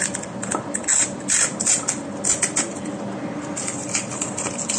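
Plastic wrapping on a new watch strap crinkling and rustling as it is pulled off, in quick bursts that are busiest over the first three seconds, then fainter.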